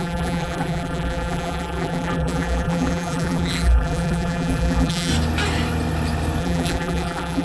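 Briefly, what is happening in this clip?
Caterpillar D6R XL crawler dozer's diesel engine working under load as it pushes soil and brush.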